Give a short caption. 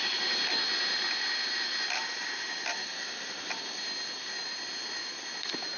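Radio-controlled monster truck's electric motor and drivetrain whining as it drives about.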